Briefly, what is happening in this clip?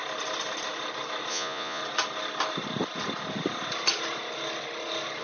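Steel flat bars of a bolted scissor linkage clinking and knocking as they are shifted and handled on a metal workbench, with many scattered short clicks, over a steady mechanical hum.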